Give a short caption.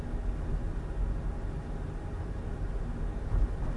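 Car driving, heard from inside.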